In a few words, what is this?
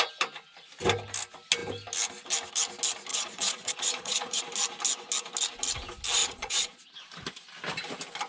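ratchet wrench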